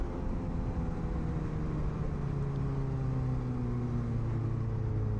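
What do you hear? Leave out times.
Suzuki GSX-R1000 inline-four engine running under way, with steady wind and road noise.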